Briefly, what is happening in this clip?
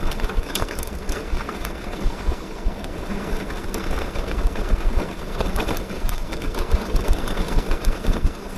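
Electric mountain bike ridden over a rough, rocky bridleway: a continuous rumble of tyres on stones and dirt, with frequent knocks and rattles as the bike jolts over rocks.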